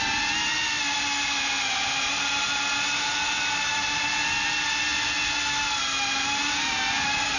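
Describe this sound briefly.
Brushless motors of an iFlight Protek35 cinewhoop FPV drone whining steadily, with several pitches wavering slightly as the throttle shifts.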